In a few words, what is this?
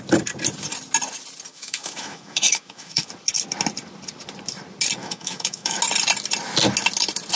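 metal parts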